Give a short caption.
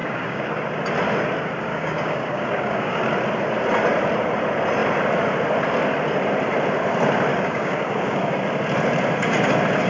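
British Rail Class 37 diesel locomotives passing with their trains: the engine runs and the wheels clatter over the rail joints.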